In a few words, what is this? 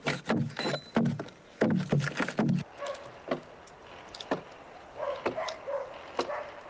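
wood chopping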